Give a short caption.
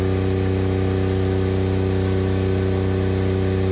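A Miller Bobcat 250 diesel engine-driven welder runs steadily at weld speed.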